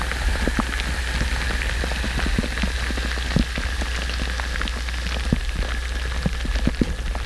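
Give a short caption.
Alka-Seltzer tablet fizzing in a glass of water, picked up by a piezo contact microphone in the water and amplified: a dense crackle of tiny popping bubbles, like rain.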